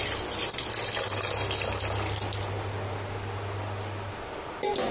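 Water being poured into a steel pressure cooker onto the mutton masala, splashing for about two and a half seconds before trailing off. A sharp knock comes near the end.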